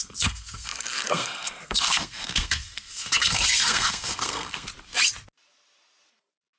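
Scraping, rustling and light knocks of hands and a rag working over sheet-metal stovepipe flashing on a corrugated metal roof. It cuts off suddenly to silence about five seconds in.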